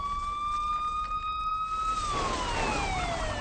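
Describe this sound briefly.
Siren wailing.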